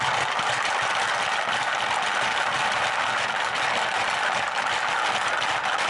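Hungry Hungry Hippos game in full play: several players rapidly pounding the plastic hippo levers, the hippo heads clacking down onto the board while the marbles rattle across it. The result is a continuous dense plastic clatter.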